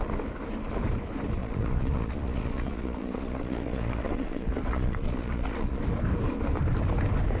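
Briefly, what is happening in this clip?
Wind noise on the microphone during a mountain-bike ride, with tyres rolling over a dirt trail and scattered clicks and rattles from the bike.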